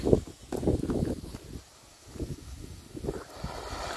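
Vulkan Happiness Fountain ground firework burning: a hiss builds over the last second or so as the fountain gets going and throws its spray of sparks, over irregular low rumbling and knocks from wind on the microphone.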